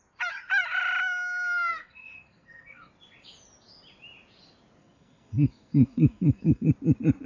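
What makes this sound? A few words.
rooster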